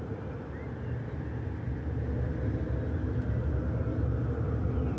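A low, steady rumble that slowly grows louder.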